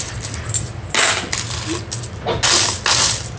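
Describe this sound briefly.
Loose metal coins clinking and jingling as they are picked up and dropped into tubs and steel trays while being sorted and counted, in irregular short bursts.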